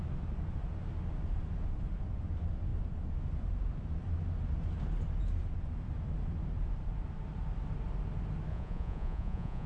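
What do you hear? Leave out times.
Isuzu Erga city bus running at speed on a wet road, heard from the driver's seat.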